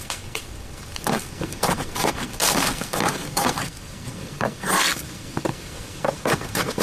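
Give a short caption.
Cleaver chopping onions on a wooden cutting board: quick runs of sharp knocks in bouts with short pauses.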